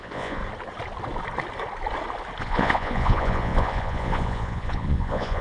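Wind rumbling on the microphone over the wash of river water around an inflatable boat drifting downstream. It grows louder about halfway through.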